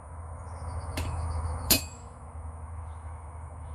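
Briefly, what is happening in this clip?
Hammer blows on a hand-held chisel set on red-hot iron on an anvil.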